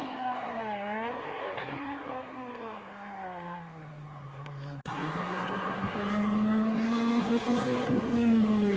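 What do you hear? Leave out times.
Rally car engines at full throttle on a special stage, one car after another. The revs climb and drop back with each gear change and lift-off, and the sound is loudest as each car passes close.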